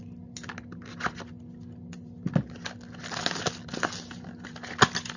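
Hands opening a sealed cardboard trading-card blaster box: packaging crinkling and tearing, with scattered small clicks and a sharper tap about five seconds in.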